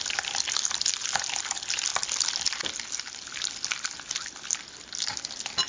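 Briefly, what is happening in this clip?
Wire whisk quickly beating a thick, part-cooked potato-starch paste in a glass bowl.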